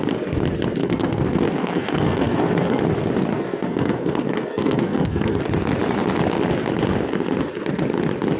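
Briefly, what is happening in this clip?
Aerial fireworks shells bursting in a dense, continuous run of overlapping bangs and crackle.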